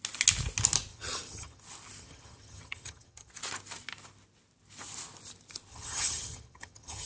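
Paper pages of a handmade envelope journal being flipped and handled, rustling in irregular bursts. The loudest handling, with a soft thump, comes about half a second in; fainter rustles follow, swelling again near the end.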